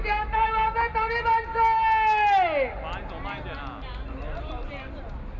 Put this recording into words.
Packed with people on the roads to protest government